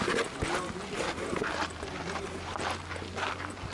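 Irregular knocks and crunching footsteps as a handheld camera is carried along a dirt path, with faint voices in the background.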